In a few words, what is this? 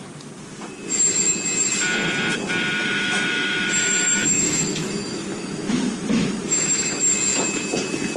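telephone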